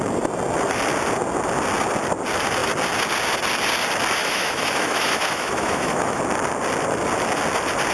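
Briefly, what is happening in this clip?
Loud, steady wind rushing over the microphone of an onboard camera on an FPV Raptor model plane in flight, dipping briefly a few times.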